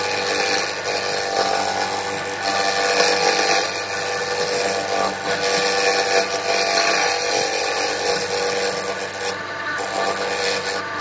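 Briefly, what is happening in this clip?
A turning tool cutting the outside of a spinning segmented wooden bowl blank on a lathe.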